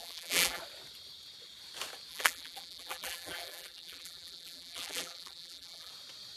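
Insects droning steadily at a high pitch, with short rustles of leaves, leaf litter and clothing as a person climbs through a barbed-wire fence. A noisy rustle comes about half a second in and a sharp click about two and a half seconds in.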